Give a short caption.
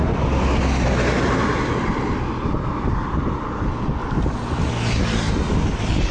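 Highway traffic passing close by, cars and a motorcycle going past, with wind on the microphone.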